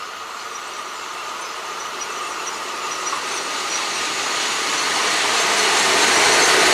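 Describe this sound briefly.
A freight train of covered sliding-wall wagons passes close by. Its wheels squeal with a high ringing and clatter over the rail joints.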